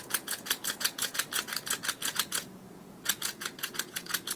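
A cheap spring-powered airsoft pistol being cocked over and over, its slide clicking fast and evenly, about six clicks a second. The clicking pauses about two and a half seconds in, then resumes and stops near the end. Each cock pushes another BB into the chamber, stacking several BBs there so they fire together like a shotgun.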